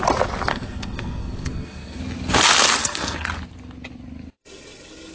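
A car tyre rolling over white paper cups, crumpling them with a quick run of crackling crunches at the start over the low rumble of the car. About two and a half seconds in comes a loud, brief crunch-and-splat as a plastic bag of eggs is flattened under the tyre.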